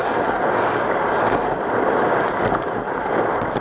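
Steady rushing noise of a bicycle on the move: wind on the microphone and tyres rolling over cracked asphalt, with a few faint clicks.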